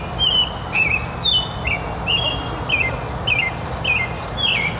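A songbird singing a continuous string of short whistled notes, about two a second, each note swooping up or down in pitch, over a steady low background rumble.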